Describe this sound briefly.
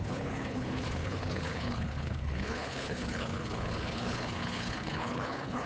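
Mega mud buggy's engine revving hard, its pitch rising and falling over and over as the big tyres drive through deep mud.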